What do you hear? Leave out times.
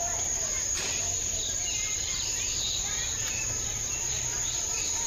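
Rural outdoor ambience.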